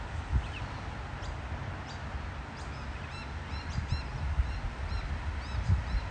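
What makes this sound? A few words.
wind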